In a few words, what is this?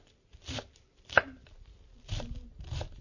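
knife chopping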